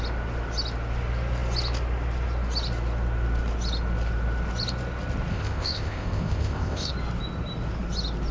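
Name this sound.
footsteps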